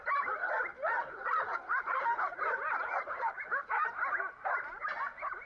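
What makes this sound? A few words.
dogs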